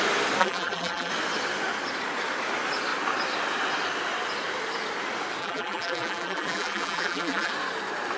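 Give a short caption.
City street traffic, with cars and a Scania Citywide hybrid bus moving slowly towards the stop.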